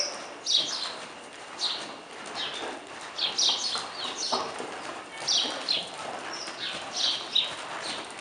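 Paint horse trotting on the dirt footing of an indoor arena: hoofbeats, with short high chirps scattered throughout.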